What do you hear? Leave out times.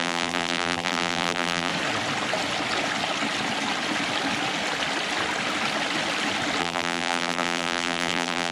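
Hot spring water rushing and churning over rocks in a shallow stream: a close, steady wash of running water.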